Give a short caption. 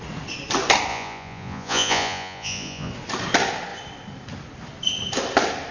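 A squash rally.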